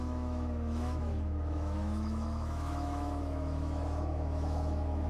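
Suzuki Vitara's engine revving hard under load as it tows a boat trailer through soft sand, its pitch shifting up and down a couple of times.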